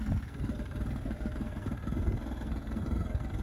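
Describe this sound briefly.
A John Deere 5055D tractor's three-cylinder diesel engine running steadily.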